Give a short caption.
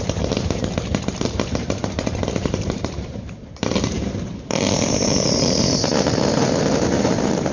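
Fireworks display.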